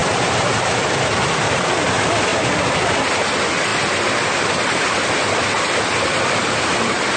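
Water of a mountain stream rushing and splashing over boulders in small cascades, a steady hiss with no pauses. A little over two and a half seconds in it turns slightly quieter, with less low rumble.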